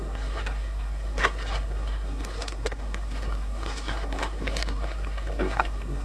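A steady low hum runs under the pause, with scattered faint clicks and rustles; the loudest is a short one about one and a half seconds in.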